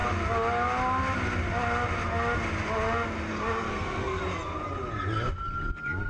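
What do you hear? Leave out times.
Motorcycle engines running at speed, with wind noise, their pitch wavering as the riders work the throttle.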